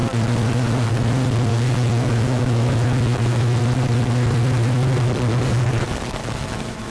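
Rally car's engine heard from inside the cabin, held at steady high revs under full throttle, over constant tyre and stone noise from the gravel road. About five and a half seconds in, the driver lifts off and the engine note drops away.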